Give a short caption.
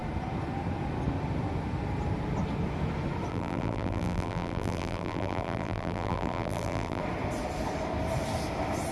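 SMRT C151A metro train pulling away from an elevated station.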